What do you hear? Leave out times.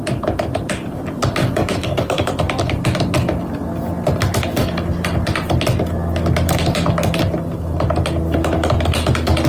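Fast, continuous typing on a lubed Logitech G213 keyboard with membrane Mech-Dome keys.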